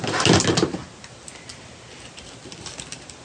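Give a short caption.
Hands handling purple wreath mesh on a cross wreath board.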